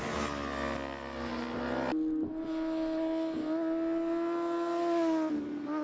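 Sport motorcycle engines running hard through a curve. The note sags slightly at first, then changes abruptly about two seconds in to a steady, higher note that rises a little partway through.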